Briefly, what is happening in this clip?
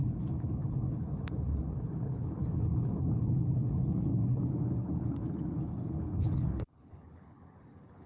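Road and engine rumble inside a moving car's cabin, steady and fairly loud.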